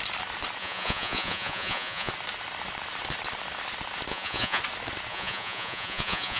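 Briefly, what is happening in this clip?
Kitchen shears snipping through seared pork steak and metal tongs clicking against an aluminium sheet tray: clusters of sharp, irregular clicks over a steady hiss.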